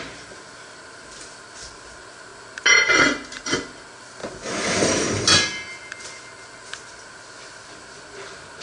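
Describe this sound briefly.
Cookware clatter.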